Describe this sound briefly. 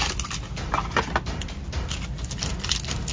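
Clear plastic wrapper around a stack of trading cards crinkling and tearing as hands peel it open, with dense, irregular crackling.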